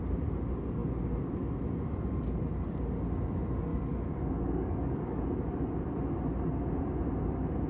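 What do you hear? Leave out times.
Steady low rumble of an Airbus A321neo airliner's cabin in cruise: engine and airflow noise heard from a passenger seat.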